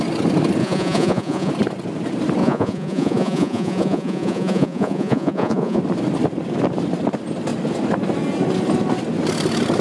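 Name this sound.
diesel locomotive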